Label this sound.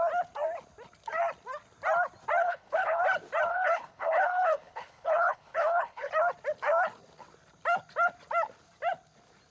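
dog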